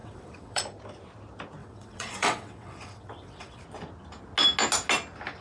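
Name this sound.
hand tools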